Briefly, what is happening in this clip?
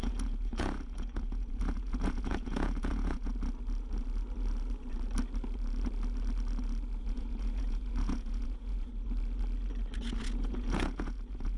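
Bike rolling over a rocky dirt trail, heard from a handlebar-mounted camera: a steady low rumble of wind and vibration with frequent short knocks and rattles as the front tyre hits stones.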